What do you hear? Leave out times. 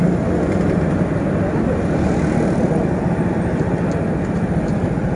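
Riding noise from a motorcycle: heavy wind rumble on the microphone over engine and road noise.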